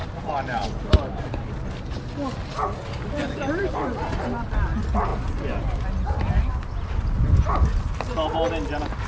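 Indistinct voices of players and spectators at a softball field, with one sharp crack about a second in. Low wind rumble on the microphone rises through the second half.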